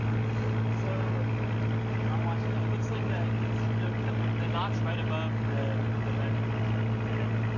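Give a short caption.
A research boat's engine running steadily, a loud, deep, even hum that holds the same pitch and level throughout.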